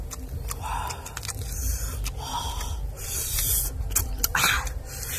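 Cooked freshwater crabs being eaten by hand: shells and claws cracking and crunching as they are broken apart and bitten, with chewing. Several sharp cracks come at uneven intervals.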